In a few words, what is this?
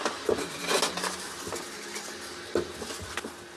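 balloon inflator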